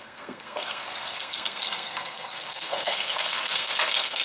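Raw chicken pieces going into hot oil in an enamel pan, sizzling and crackling. The sizzle starts about half a second in and gets louder as more pieces are added.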